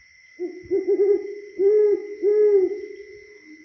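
Owl hooting: several rounded, rising-and-falling hoots in quick succession starting about half a second in, over a faint steady high whine.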